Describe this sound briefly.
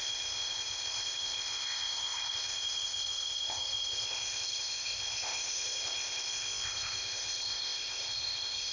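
Intercity passenger coaches rolling slowly on the track, their wheels squealing in several steady high tones at once, with scattered clicks.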